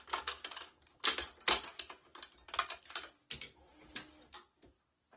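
Hands working the string on a tennis racquet stringing machine while the last main strings go in: a run of irregular sharp clicks and knocks, loudest around one and a half seconds in, fading out near the end.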